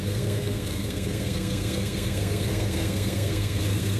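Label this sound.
car engine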